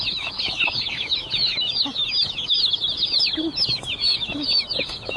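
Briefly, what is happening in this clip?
A large crowd of chicks peeping nonstop: many high, quick peeps overlapping one another.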